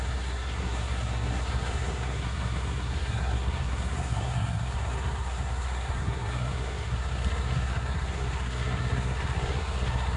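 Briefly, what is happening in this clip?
Swaraj 724 FE tractor's two-cylinder diesel engine running steadily under load while pulling a cultivator through the soil.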